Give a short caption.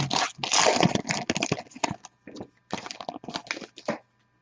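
Foil wrappers of football trading card packs (2020 Panini Legacy) being torn open by hand, a crinkly ripping in several spells with pauses between.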